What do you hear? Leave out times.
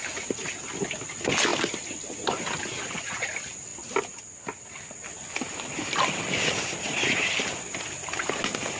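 A machete chopping and scraping at roots and mud around a small waterlogged hole, giving scattered sharp knocks, with water sloshing as a hand works in the puddle. A steady high insect drone runs underneath.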